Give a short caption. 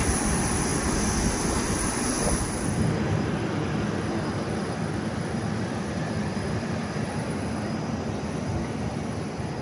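Steady rush of jet aircraft noise.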